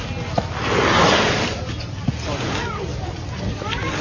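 Boxes of fish in foam and cardboard cartons being set down and shifted on concrete, with a noisy swell of handling sound lasting about a second and a couple of sharp knocks, over a low steady hum and background voices.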